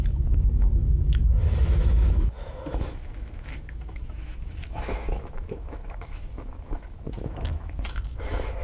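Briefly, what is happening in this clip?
Close-miked chewing and mouth sounds of someone eating rice and curry by hand, a run of short scattered clicks with a few louder noisy stretches.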